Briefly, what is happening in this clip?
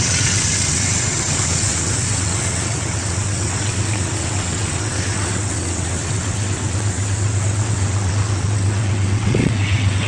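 Steady low hum over even outdoor background noise, with no clear single event.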